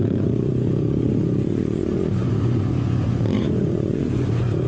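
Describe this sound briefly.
Sport quad's engine running under throttle on a trail.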